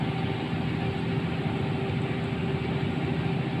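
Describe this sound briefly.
An engine running steadily at a constant speed, a low, even drone with a steady hum that does not rise or fall.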